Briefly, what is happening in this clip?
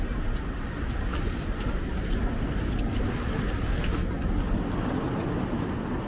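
City street ambience: a steady low rumble of traffic with faint scattered clicks.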